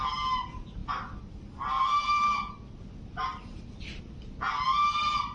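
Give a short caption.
Domestic poultry calling over and over.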